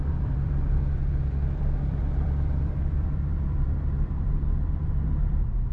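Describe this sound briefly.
Subaru on the move, heard as a steady low engine-and-tyre drone inside the car.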